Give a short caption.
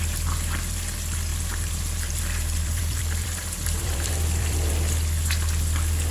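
Stuffed squid frying in shallow oil in a pan: a steady sizzle with scattered pops and crackles, over a low steady hum.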